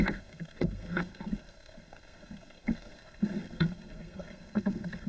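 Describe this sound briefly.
Muffled underwater sound picked up through a camera's waterproof housing: irregular low rumbling of moving water, with a few sharp knocks.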